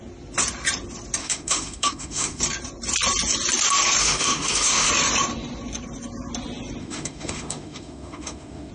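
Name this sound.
window blinds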